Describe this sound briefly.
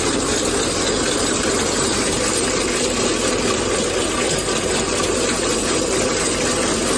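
DF-404 tractor's diesel engine idling steadily.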